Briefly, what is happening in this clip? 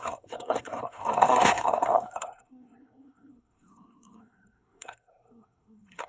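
Gritty scraping and crunching as a hollow clay brick is handled and laid into a plastic toy dump truck's bed, in several stretches with quieter gaps and a few sharp knocks between.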